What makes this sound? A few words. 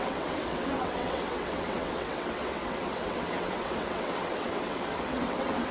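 cricket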